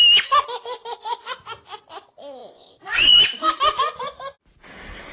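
High-pitched laughter: a sharp squeal breaks into quick repeated 'ha' pulses, twice. Near the end it gives way to a steady hiss.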